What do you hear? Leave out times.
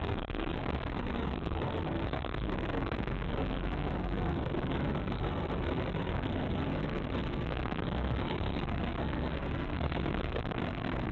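Go-kart engine running steadily at speed, heard onboard the kart, loud and unbroken.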